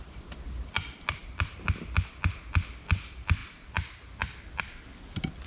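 A knife being driven through a piece of firewood by strikes from a wooden baton, splitting it for kindling: about a dozen sharp wooden knocks at roughly three a second, slowing slightly, then a few faint clicks near the end.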